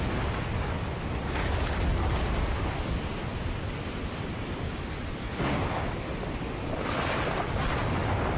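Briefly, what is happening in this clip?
Thunderstorm ambience: a steady rush of rain, wind and rough sea.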